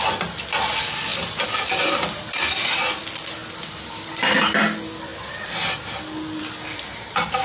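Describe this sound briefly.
A dosa frying on a flat pan with a low, steady sizzle. A metal spatula scrapes and knocks against the pan several times as the crisp dosa is loosened and rolled.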